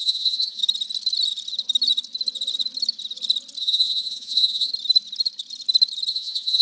Cecrea La Ligua - Hundreds of crickets (close recording)
Close recording of crickets inside a plastic box during a laboratory with children in CECREA La Ligua (Chile).
The cricket are "fulvipennis" crickets, around 300 crickets are inside the box.
Recorded during the night trough two Sanken Cos11 D microphones, on a Zoom H1 recorder.
Recorded on 10th of July 2019.